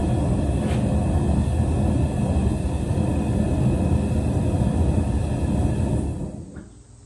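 Propane torch burning with a steady low rumble as it heats a 1095/15N20 Damascus blade to quenching temperature in a small can forge. The sound dies away about six and a half seconds in.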